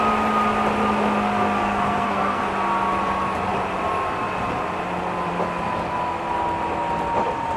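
JR 205 series electric commuter train running, heard from inside the passenger car: steady rumble of wheels on track with a whine that falls slowly in pitch as the train loses speed.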